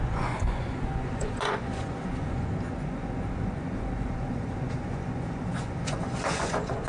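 Scattered clicks and knocks of small objects being handled: a sharp one about one and a half seconds in and a cluster near the end, over a low steady hum.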